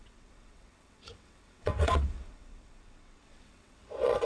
Sound effects > Objects / House appliances
OBJCont Small-Tin2 Desk
Recorder located above the desktop but attahced to the dekstop appox 2 feet away from the tin. Unclear if the low end is physical transfer through the desk/mount of just the echo/reverb from below the desk. I am leaning toweard the later given how small/lightweight the tin is.